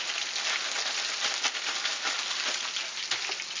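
Battered swai fish fillets frying in hot oil in a cast iron skillet: a steady crackling sizzle.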